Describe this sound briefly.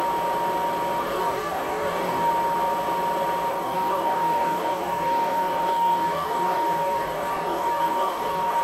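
Steady background hiss under a constant high-pitched whine, with no distinct sounds standing out.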